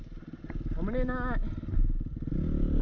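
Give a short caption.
Suzuki RM-Z250 four-stroke single-cylinder dirt bike engine revving up and down repeatedly under load, with sharp knocks from the bike over rough ground.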